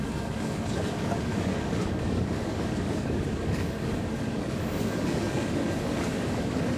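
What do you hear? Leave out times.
Multi-tone air horn of a CSX freight train's lead diesel locomotive sounding four blasts.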